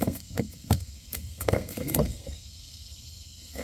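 A run of irregular knocks and creaks against a plastic fishing kayak as fishing gear is handled, with a short squeak about two seconds in and one last knock near the end.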